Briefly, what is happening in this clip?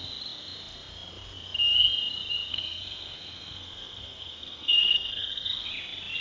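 A steady, high-pitched chorus of small creatures calling in the dark.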